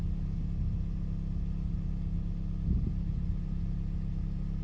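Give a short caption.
Toyota Esquire (80-series, early) exhaust through its stock muffler, the engine idling steadily.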